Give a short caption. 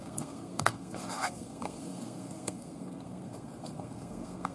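Cat chewing raw day-old chicks: scattered wet crunches and clicks.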